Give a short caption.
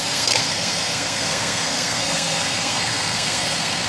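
Chicken skins at a rolling boil in a large stainless-steel pot: a steady bubbling hiss.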